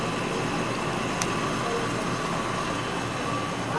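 Steady background room noise with a faint constant hum and a single faint click about one and a half seconds in.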